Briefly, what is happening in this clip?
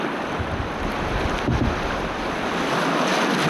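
Rushing river water splashing against a kayak's hull through small rapids, picked up close by a camera on the bow deck, with a few sharp knocks.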